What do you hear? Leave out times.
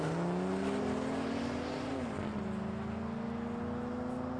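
An Audi RS3's turbocharged five-cylinder petrol engine and a BMW's 3.0 twin-turbo straight-six diesel launching hard together off a drag-strip start line. Both engines rise in pitch through the gears.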